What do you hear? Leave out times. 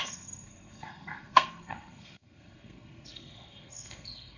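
Small birds chirp and call throughout in short, quick notes that rise and fall.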